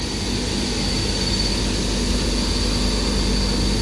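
Departing regional train with its Trenitalia E464 electric locomotive pushing from the rear: a steady high whine over a low hum and rolling noise, growing slightly louder as the train starts off.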